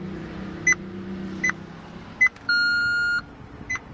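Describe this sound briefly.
2009 Maserati Quattroporte S with the ignition on.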